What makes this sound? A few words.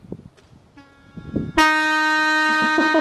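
horn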